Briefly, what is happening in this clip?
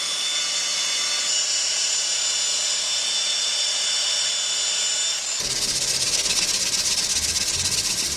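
Steel cleaver blade, cut from an old saw blade, being hand-sanded with an abrasive block: a continuous gritty rubbing of long strokes along the steel.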